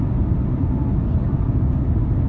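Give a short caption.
Steady in-flight cabin noise of a Boeing 787-9 descending on approach: a low rumble of airflow and the Rolls-Royce Trent 1000 engines, heard from inside the cabin.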